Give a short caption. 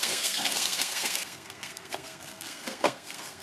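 Kitchen sounds.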